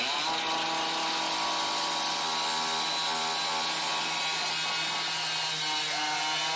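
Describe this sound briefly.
A motor running loudly at a steady pitch.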